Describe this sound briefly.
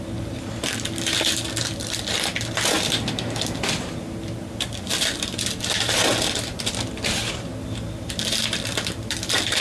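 Bowman baseball card pack wrappers being torn open and crinkled by hand, pack after pack.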